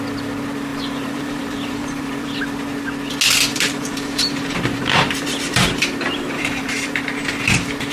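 A black plastic fan shroud being handled and trimmed with a craft knife: a run of about seven sharp clicks and scrapes from hard plastic, starting about three seconds in, over a steady low hum.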